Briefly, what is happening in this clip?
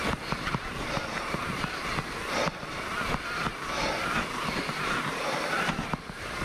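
Mountain bike riding over a rough dirt trail, heard through a helmet-mounted action camera: steady wind rumble on the microphone with a constant stream of crackling knocks and rattles from the bike and the camera mount jolting over the ground.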